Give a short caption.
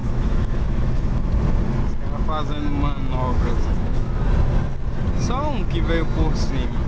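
Steady engine and road noise heard inside the cabin of a Ford Focus 2.0 cruising on a paved road, with faint voices now and then.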